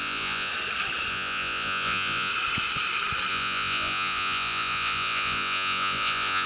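Steady high hiss of street ambience, with faint soft footsteps on wet, slushy pavement.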